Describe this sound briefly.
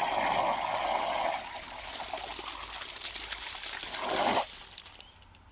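Water rushing out of the open body of an irrigation backflow preventer as the supply is briefly turned on to flush out dirt.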